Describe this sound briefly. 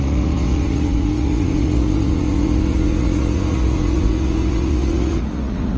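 Race car engine heard from inside the stripped cockpit, pulling hard through the gears.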